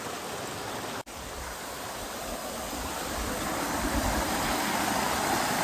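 Waterfall rushing, a steady noise of falling water that grows louder over the last few seconds, with a brief break in the sound about one and a half seconds in.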